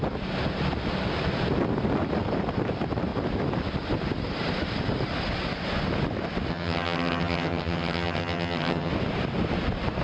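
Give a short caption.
Wind buffeting the microphone of a moving vehicle over steady road and traffic noise, with a steady low hum underneath.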